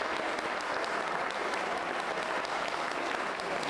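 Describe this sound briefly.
Audience applauding steadily: dense, sustained clapping.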